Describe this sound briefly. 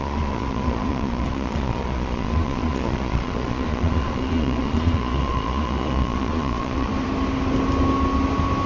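Seibu 6000 series electric train running, heard from inside the car near its line breaker.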